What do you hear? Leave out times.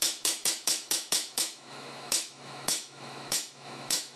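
24 V solenoid valve on a test air cannon, pulsed by a 555-timer and MOSFET control with each press of the push button, firing short blasts of 125 psi shop air.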